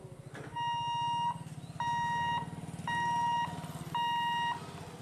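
Electric level-crossing gate's warning hooter beeping: a steady tone of about 1 kHz, repeating roughly once half a second in beeps just under a second long, starting about half a second in, sounding while the boom barrier moves. A low rapid hum runs underneath.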